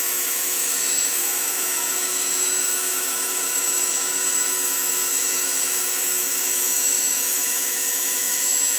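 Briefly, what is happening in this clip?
Belt-type surface grinder running steadily, its electric motor and abrasive belt over the contact wheel giving a constant high whine while the CNC table carries the workpiece under the wheel.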